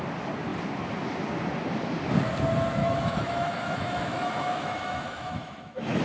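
DC fast-charging station humming while it charges an electric van, joined about one and a half seconds in by a steady whine of several pitches that cuts off abruptly near the end.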